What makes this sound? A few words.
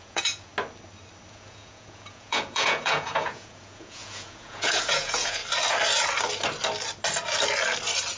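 spoon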